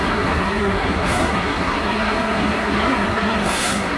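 GB Railfreight Class 66 diesel locomotive approaching with a train of wagons, its two-stroke V12 engine running with a steady low drone over the rumble of the wheels. Two short hisses come through, about one and a half seconds in and again near the end.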